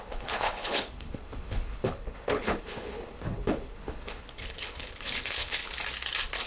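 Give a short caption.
Foil trading-card pack being crinkled and torn open by hand.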